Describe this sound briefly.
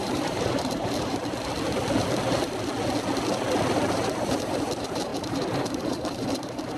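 Road bicycle descending at speed: steady wind rush over a dense, fast rattle of road vibration.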